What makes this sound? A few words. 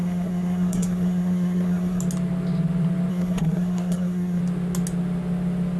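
computer clicks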